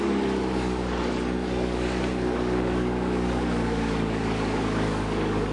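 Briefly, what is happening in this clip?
Outboard motor driving a small aluminium-sided punt along.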